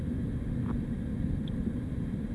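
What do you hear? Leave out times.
Tide-pool water heard underwater: a steady low rumble of moving water, with a few faint clicks scattered through it.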